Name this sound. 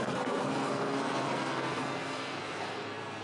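race car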